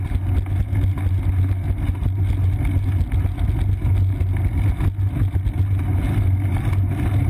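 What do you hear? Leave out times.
Steady low rumble of wind and road vibration from a bicycle rolling along a concrete path, picked up by a camera mounted on the bike's seat post.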